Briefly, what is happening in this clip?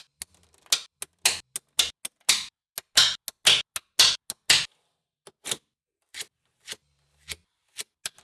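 Small magnetic balls clicking as they snap onto one another.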